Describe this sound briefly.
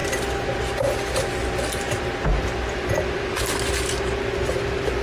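Hands packing cucumber and onion slices into glass mason jars: soft handling and squishing, with a few light knocks and clinks of glass.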